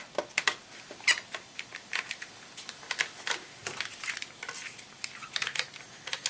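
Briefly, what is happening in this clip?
Irwin Quick-Grip one-handed bar clamps being squeezed down on a wooden glue-up: irregular ratcheting clicks and squeaks from the trigger handles.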